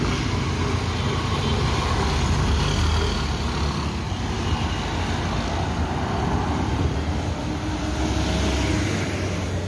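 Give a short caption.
Yamaha Mio i125 scooter's single-cylinder engine running, freshly rebuilt with a new piston and cylinder block, with road traffic passing.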